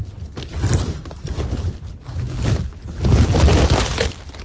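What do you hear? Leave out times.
Dry fallen leaves, twigs and undergrowth rustling and crackling in irregular bursts as someone walks over forest litter and pushes a hand through the brush.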